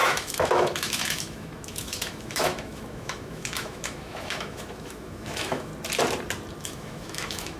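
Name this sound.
plastic packaging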